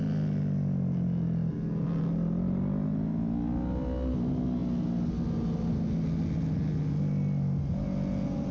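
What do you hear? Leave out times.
Yamaha sport bike engine revving hard on a track lap. Its pitch climbs under acceleration and drops suddenly at gear changes, several times. It sinks in long falls where the bike slows for corners.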